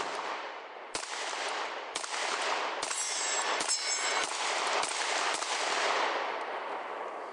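Taurus PT909 9mm pistol firing a string of about nine shots, roughly one every half second to a second, with the echoes of each shot filling the gaps and dying away near the end. A brief metallic ringing comes in about two and a half seconds in.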